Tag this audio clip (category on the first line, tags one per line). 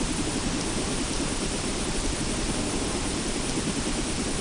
Soundscapes > Nature
weather-data
nature
Dendrophone
field-recording
natural-soundscape
modified-soundscape
phenological-recording
soundscape
sound-installation
alice-holt-forest
data-to-sound
artistic-intervention
raspberry-pi